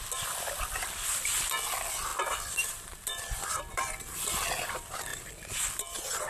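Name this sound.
cooking pot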